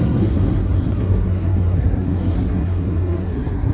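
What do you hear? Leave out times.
Steady low road-travel rumble of a moving vehicle in city traffic: engine and tyre noise, rising and falling gently with speed.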